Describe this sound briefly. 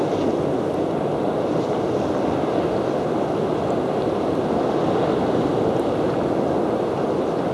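Sea surf breaking against the cliffs and rocks, mixed with wind: a steady rushing noise with no distinct events.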